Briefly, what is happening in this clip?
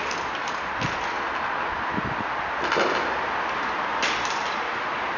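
Trials unicycle hopping on concrete.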